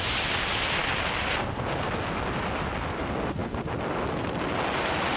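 Loud, steady wind rushing over an action camera's microphone during a tandem skydive freefall, just after exiting the plane.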